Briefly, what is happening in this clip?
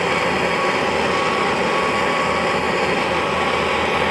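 Oxy-fuel torch flame blowing steadily into a small crucible to melt silver, a constant hiss with a thin steady whistle.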